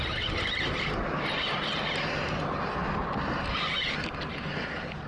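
Wind buffeting the microphone, a steady low rumble, with a spinning reel being cranked in spells underneath as a fish is reeled in.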